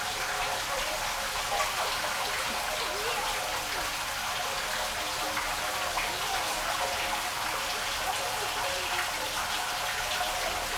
Wynyard Quarter, Auckland, New Zealand - Water playground
Kids playing with water pump, auger, metal dams at water playground.
PCM-D50 w on-board mics
October 2016